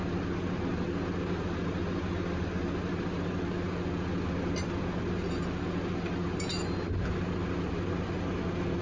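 Honda City's four-cylinder petrol engine idling steadily with the bonnet open. A couple of light metal clinks come just before five and about six and a half seconds in, and a short dull thump about seven seconds in is the loudest moment.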